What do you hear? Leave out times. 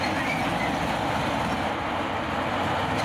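T-72M4 CZ tank's V12 diesel engine running under load as the tank drives off and turns, its steel tracks rattling over concrete.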